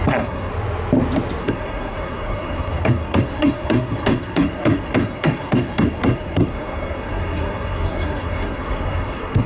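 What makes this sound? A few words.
hammer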